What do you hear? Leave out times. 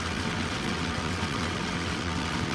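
Steady running of an electric motor: a constant low hum under an even rushing noise, with no change in pace.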